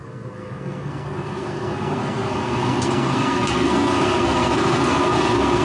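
Inline duct vent fan running and steadily speeding up as its speed controller is turned up, with a steady hum and air rushing through the ducting. Two faint ticks come about three seconds in.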